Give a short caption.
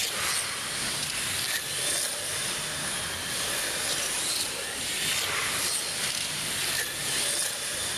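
1/32-scale slot cars racing on a multi-lane routed track.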